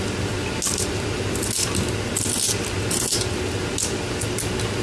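Small handheld pencil sharpener shaving a white pencil as it is twisted against the blade: a string of short, dry scraping strokes at uneven intervals.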